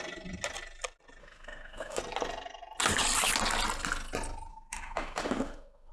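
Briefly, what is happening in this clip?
Plastic jars full of water beads cracking and splitting under a car tyre: sharp plastic cracks with two loud bursts of crunching.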